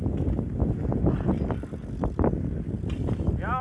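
Wind rumbling on the microphone while a BMX bike lands a jump on a concrete skatepark box, heard as two sharp knocks about two seconds in. A person starts shouting near the end.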